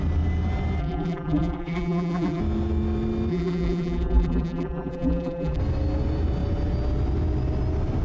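Quest Kodiak's PT6A turboprop engine running with a steady low drone, its whine slowly rising in pitch.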